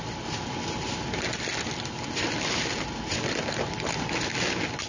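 Thin plastic shopping bag rustling and crinkling close to the microphone, in irregular bursts.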